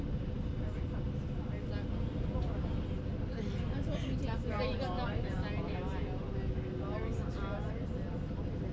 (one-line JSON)
{"title": "neoscenes: 431 bus to Millers Point", "date": "2010-09-11 22:26:00", "latitude": "-33.87", "longitude": "151.21", "altitude": "56", "timezone": "Australia/Sydney"}